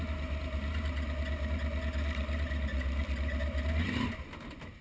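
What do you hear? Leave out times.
A V-drive boat's inboard engine running steadily with a deep, even hum.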